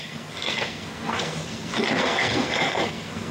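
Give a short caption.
Nunchaku swung through a kata: a string of irregular swishes and clacks from the sticks, about a dozen over the stretch, some in quick pairs.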